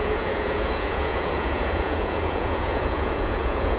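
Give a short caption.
Jet airliner's engines running loud, a dense roar with steady high whining tones.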